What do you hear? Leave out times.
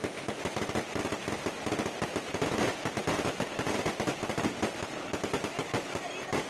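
A dense fireworks barrage: rapid, overlapping bangs and crackles of aerial shells and firecrackers going on without pause.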